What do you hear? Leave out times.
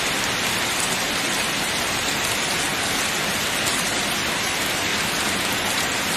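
Rain falling steadily, an even hiss that does not change.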